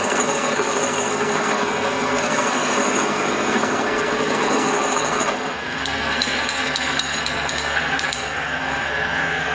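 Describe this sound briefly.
Vertical milling machine running.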